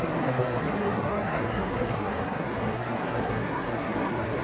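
Steady outdoor background noise, an even hiss and rumble without distinct events.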